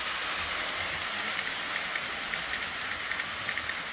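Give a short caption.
Lionel O-27 toy steam locomotive and freight cars running on three-rail tinplate track: a steady rumble of wheels and motor.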